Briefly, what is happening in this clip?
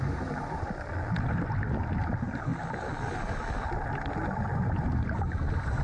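Underwater sound picked up by a diving camera: a steady, muffled water rumble.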